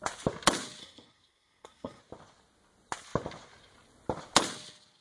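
Gunshots fired in quick strings of two or three, each sharp crack followed by a short echo. The loudest shots come about half a second in and near the end.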